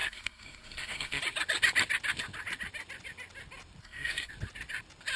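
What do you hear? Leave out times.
Griffon vultures squabbling at a carcass: a long harsh hiss.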